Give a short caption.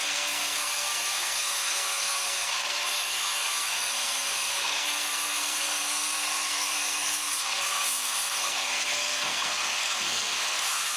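Angle grinder with a thin cut-off disc cutting through a hard cast steel handle, a steady loud grinding whine.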